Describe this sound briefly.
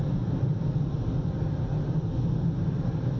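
Steady low rumble with a hiss over it, heard from inside the cabin of a stationary car that is running.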